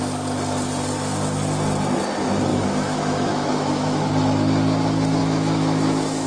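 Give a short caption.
1978 Hoover Junior Deluxe upright vacuum cleaner's 350-watt motor running steadily with a low Hoover growl. It is being pushed back and forth over carpet, picking up dirt and fluff.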